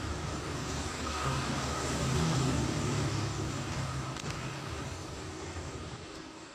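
A passing motor vehicle: engine and road noise that swells to a peak about two and a half seconds in, then slowly fades away. A sharp click comes near the end.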